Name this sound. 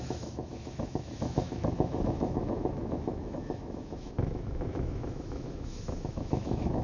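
rumble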